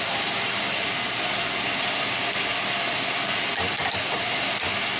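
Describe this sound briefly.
Steady machine hum.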